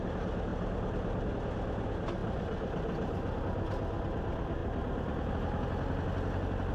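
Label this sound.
engine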